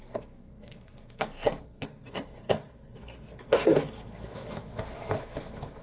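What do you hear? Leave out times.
Cardboard package being worked open by hand: irregular scrapes, rustles and clicks of handling.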